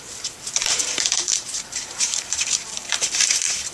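Grosgrain ribbon being looped and pressed by hand onto sticky adhesive strip on a cardstock cone: soft rustling and crinkling of paper and ribbon, with a few sharp clicks between about one and one and a half seconds in.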